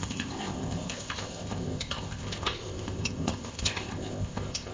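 Onions, garlic, peppers and tomatillos frying in hot oil in a pot, sizzling steadily with scattered sharp pops and crackles.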